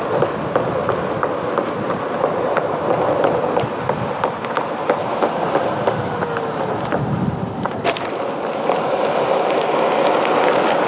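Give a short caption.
Onewheel Pint electric board rolling over sidewalk slab joints.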